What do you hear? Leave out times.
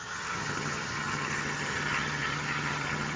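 Paramotor engine and propeller running quietly.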